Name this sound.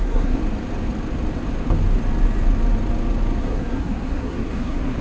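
vehicle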